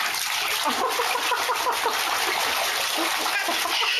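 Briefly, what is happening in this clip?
Bathwater splashing as a toddler kicks his legs in a bathtub.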